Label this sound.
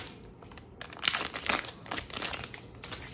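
card pack wrapper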